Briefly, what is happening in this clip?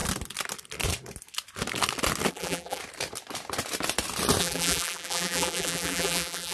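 Crinkling and tearing of plastic packaging film being cut with scissors and pulled off a clear plastic storage case.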